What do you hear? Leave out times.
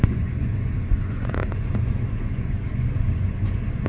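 Steady low rumble of distant city traffic, with scattered brief scrapes and knocks, most of them in the first two-thirds.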